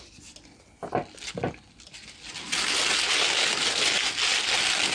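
Green tissue paper rustling and crinkling as hands dig through it. It is loudest and densest in the second half. Two brief knocks come a little after a second in.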